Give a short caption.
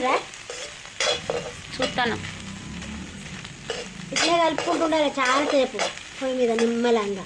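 A metal spatula stirring and scraping crumbled fish roe around a metal kadai.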